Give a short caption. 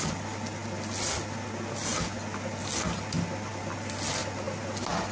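Kitchen knife chopping fresh spinach on a wooden cutting board.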